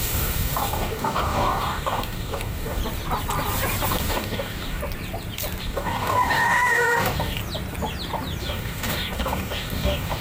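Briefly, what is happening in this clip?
Domestic chickens clucking faintly.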